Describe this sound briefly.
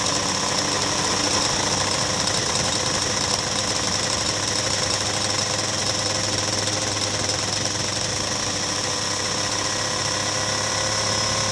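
Racing kart engine running hard, heard onboard: a loud, continuous engine note.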